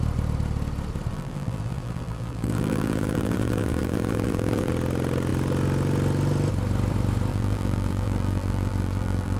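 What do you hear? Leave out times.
Kawasaki W1 Special's vertical-twin engine and exhaust under way, at steady cruising.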